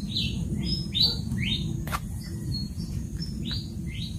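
Small birds chirping: a quick series of short chirps, each sliding downward in pitch. A single sharp click comes about two seconds in.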